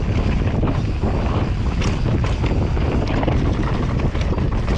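Wind buffeting the microphone and mountain-bike tyres rolling fast over dirt, with scattered clicks and knocks from the bike over bumps.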